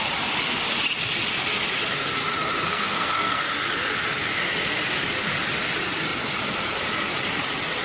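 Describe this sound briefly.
Playcraft model train running round its track, the small electric motor and wheels whirring steadily.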